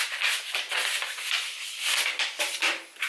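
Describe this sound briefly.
Paper envelope with a tightly stuck flap being torn open and rustled as a catalogue is pulled out.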